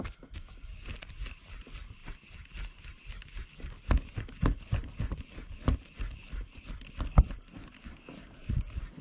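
Irregular knocks, clicks and rustles from gloved hands working a spinning rod and reel right against the microphone, over a steady faint hiss; the loudest knock comes about seven seconds in.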